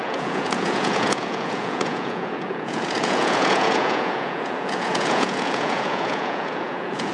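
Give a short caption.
A dense barrage of fireworks and firecrackers: a near-continuous crackle of many overlapping small bangs.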